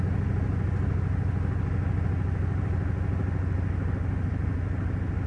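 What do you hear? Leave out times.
Panasonic top-loading washing machine in its spin cycle: the tub spinning at speed with a steady low motor hum.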